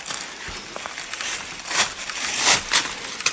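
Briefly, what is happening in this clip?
Irregular rustling and crackling, like dry fallen leaves being stirred, with handling noise as the camera is moved in among the rocks.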